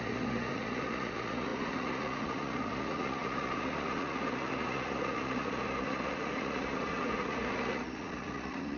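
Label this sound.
jet ski engine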